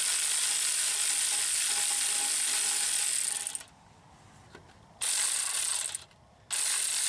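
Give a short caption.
ACDelco cordless electric ratchet spinning out transmission pan bolts.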